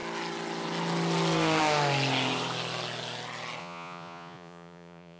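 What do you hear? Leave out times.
Propeller airplane flying past.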